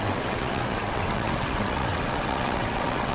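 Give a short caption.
Scania R380 truck's six-cylinder diesel engine idling steadily.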